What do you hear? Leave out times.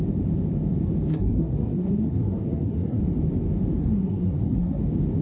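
Airliner cabin noise during the climb after takeoff: a steady low drone of engines and rushing air, even in level throughout.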